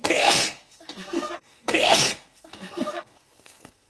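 A man sneezing loudly twice, about a second and a half apart, with a brief vocal sound after each sneeze.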